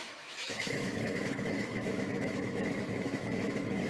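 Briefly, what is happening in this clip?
A loud engine running hard, with a thin high whine held steady on top.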